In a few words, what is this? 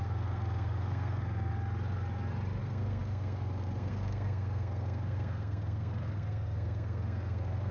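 UTV engine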